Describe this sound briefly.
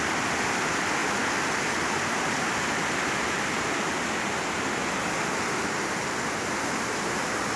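River water spilling over a concrete dam spillway and churning in the whitewater below: a loud, steady rush.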